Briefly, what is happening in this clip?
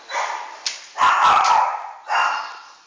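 Pomeranian barking.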